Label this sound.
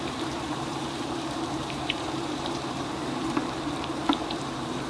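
sizzling food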